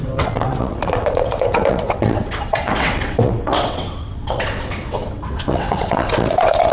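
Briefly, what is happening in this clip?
Irregular clicks and taps of backgammon equipment on the table (checkers, dice and game clock).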